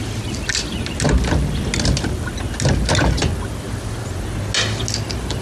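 Light clicks and knocks from a fishing rod and reel being worked, in small clusters with one sharp click about four and a half seconds in, over a faint low hum.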